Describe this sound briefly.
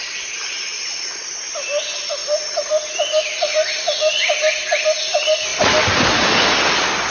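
Several birds singing and calling together.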